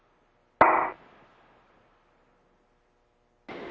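A short burst on a space-to-ground radio loop, about a second in: a sharp click as the channel keys, then a brief squawk lasting a fraction of a second. Near silence on either side, with a faint hiss coming in near the end.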